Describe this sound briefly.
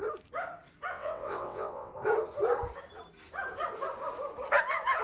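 Kennelled shelter dogs barking and yipping, several voices overlapping.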